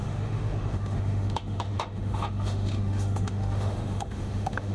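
Diced onion being tipped from a bowl into a cast-iron Dutch oven, with a wooden spoon scraping and knocking against the bowl: a run of sharp clicks and light knocks starting about one and a half seconds in. A steady low hum runs underneath.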